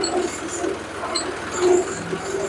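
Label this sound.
tractor engine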